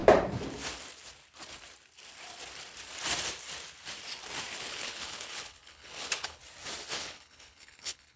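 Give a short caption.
Clear plastic packaging bag crinkling and a cardboard box rustling as a new radiator fan is unpacked by hand, in irregular handling bursts.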